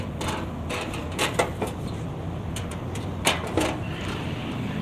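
Metal drill press casting being handled and set down: a scattered series of light knocks and clacks, the sharpest about three and a half seconds in, over a steady low hum.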